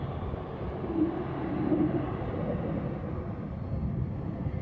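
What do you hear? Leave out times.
Business-jet turbofan engines at taxi power: a steady low rumble with a faint high turbine whine.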